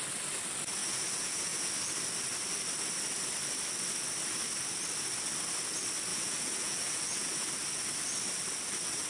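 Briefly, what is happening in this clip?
Jungle ambience recording: a steady high insect chorus over the even rushing hiss of small river rapids.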